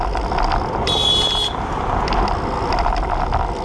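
Steady wind and road noise on a moving bicycle's handlebar microphone, with a brief high-pitched squeal about a second in.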